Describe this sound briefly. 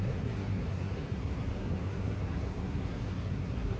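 Steady wind noise rumbling on the phone's microphone, mixed with the even noise of road traffic.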